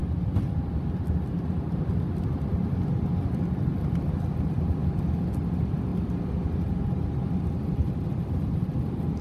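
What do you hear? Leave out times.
Steady airliner cabin noise on the descent to land: a low, even rumble of engines and airflow, with a faint steady whine over it.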